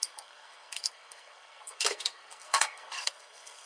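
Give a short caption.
Metal slotted spatula scraping and tapping in a nonstick frying pan while food is served out of it, with utensils clicking against plates.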